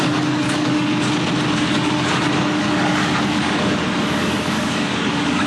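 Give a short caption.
Canadian Pacific unit grain train rolling past close by.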